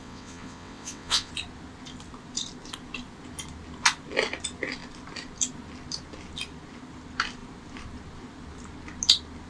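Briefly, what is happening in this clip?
Close-miked eating sounds: irregular short, sharp wet clicks and smacks from chewing and from fingers squishing rice and mutton curry gravy on a steel plate. A faint steady low hum runs underneath.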